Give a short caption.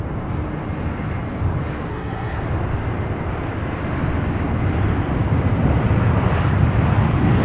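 Jet airliner's engines.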